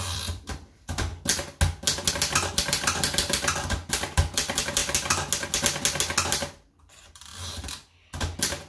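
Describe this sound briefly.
Erika model 5 portable typewriter being typed on: keys and typebars striking the platen in quick clicks, in three runs of typing with short pauses between them.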